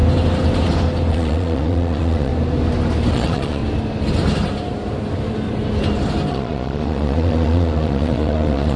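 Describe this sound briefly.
Scania OmniDekka double-decker bus under way, heard from the upper deck: the diesel engine and driveline run with a steady low drone and a whine that holds its pitch.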